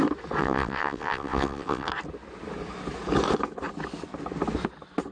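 Handling noise from a handheld camera being carried: irregular rubbing and scraping with many small knocks.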